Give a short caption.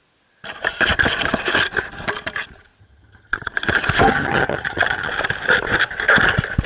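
Loud scraping and rustling handling noise from the camera being moved about among grapevine leaves, rubbing against its microphone.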